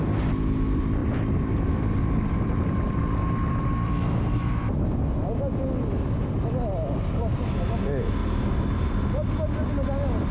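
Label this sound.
vehicle engine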